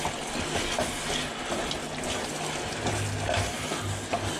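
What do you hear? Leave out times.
Tomato and paprika sauce sizzling in a pan while it is stirred, with a few light clicks of the utensil against the pan.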